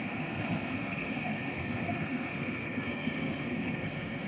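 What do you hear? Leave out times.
Hino truck's diesel engine running steadily while the loaded ISO-tank rig is stuck, unable to climb the grade, with a steady high-pitched whine over the engine sound.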